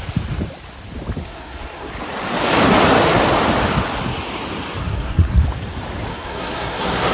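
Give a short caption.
Small waves breaking and washing up a pebble beach.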